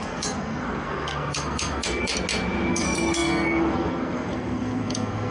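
Steel gearbox parts of a Honda CD70 engine clicking and clinking as the gear shaft is seated in the crankcase by hand. There is a quick run of sharp metallic taps, most between about one and a half and three and a half seconds in, and one of them leaves a brief ringing tone. A steady low hum runs underneath.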